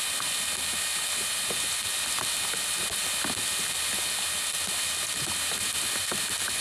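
Steady rain hiss with scattered sharp taps of drops landing close by.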